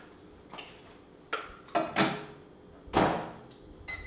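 Microwave door being opened and shut as a dish is put in: a series of clicks and knocks, the loudest about three seconds in.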